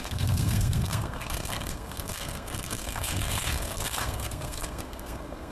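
A sealed foil trading-card pack being torn open and its wrapper crinkled by hand: a quick run of crackles and rips that dies away near the end.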